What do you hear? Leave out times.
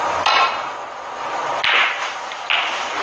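Three sharp clicks of snooker balls.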